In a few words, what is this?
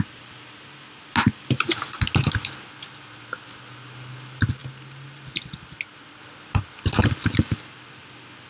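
keyboard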